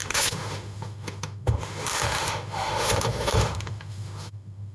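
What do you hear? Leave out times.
Rustling and crinkling of a shopping bag and plastic-wrapped groceries as they are unpacked, with a few sharp knocks as items are set down on a wooden counter.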